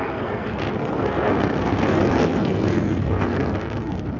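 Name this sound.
jet engine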